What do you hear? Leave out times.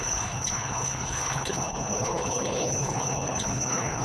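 Crickets trilling in a steady, unbroken high-pitched chorus.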